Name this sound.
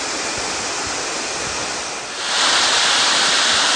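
water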